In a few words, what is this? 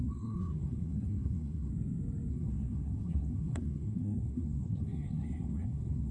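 outdoor ambience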